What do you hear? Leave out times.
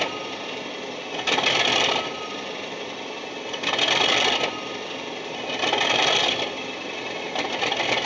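Loksound 5 sound decoder playing Jamie Goodman's Class 37 diesel sound through a small EM1 speaker in a stationary model locomotive, running its long cold-start sequence.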